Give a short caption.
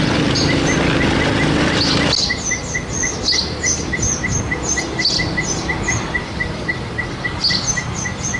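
Outdoor birdsong: scattered chirps, with one high note repeated rapidly and evenly for most of the time.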